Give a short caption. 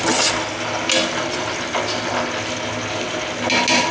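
Soaked basmati rice tipped from a steel bowl into a steel pot of boiling spiced water, the water bubbling and sloshing, with several sharp clinks of the vessels.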